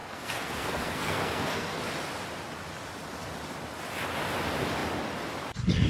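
Sea waves washing in and out: a steady rushing surf noise that swells twice and ebbs between, then cuts off abruptly near the end.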